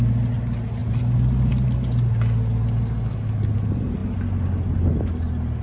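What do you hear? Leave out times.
Chevrolet C8 Corvette's V8 engine idling steadily with a deep, low exhaust note.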